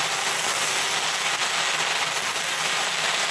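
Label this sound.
MIG welder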